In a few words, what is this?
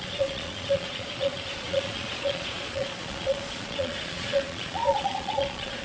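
bird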